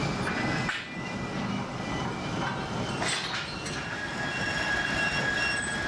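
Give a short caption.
Steam-powered sawmill machinery, driven by a single steam engine below the floor, running with a steady mechanical noise.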